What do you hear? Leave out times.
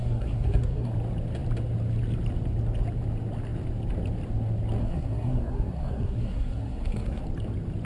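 Wind buffeting the microphone and water rushing along the hull of a Merit 25 sailboat under sail.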